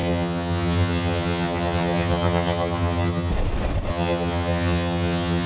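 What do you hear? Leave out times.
Double-stack intermodal container train's well cars rolling past close by: a steady, loud rumble and rattle of steel wheels on the rails.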